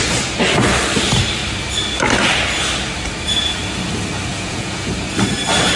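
Lamb shoulder being deboned by hand on a cutting board: scraping and rustling noises with a few sharp knocks, the loudest about two seconds in.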